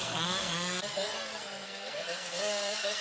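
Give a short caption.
Two-stroke chainsaw engine running and revving up and down repeatedly.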